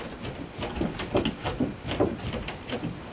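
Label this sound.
knocking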